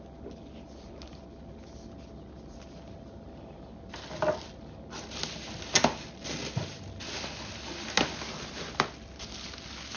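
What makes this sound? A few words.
bubble wrap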